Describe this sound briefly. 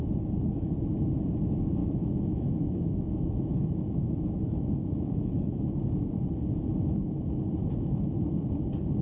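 Boeing 767 cabin noise in the climb after takeoff: a steady low roar of the jet engines and rushing air, with a faint steady whine above it.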